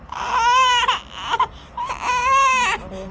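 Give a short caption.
Three long, high-pitched wailing cries from a human voice, the last one drawn out and slowly falling in pitch.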